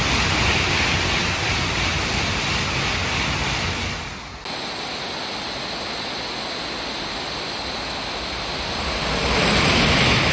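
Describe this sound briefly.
Heavy rain with the rush of N700-series Shinkansen trains passing through a station at speed.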